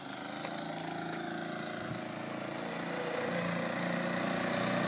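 Small 200cc Honda engine of an Amica 1000 microcar catching and then running steadily, with a lawn-mower-like note. It grows gradually louder across the few seconds.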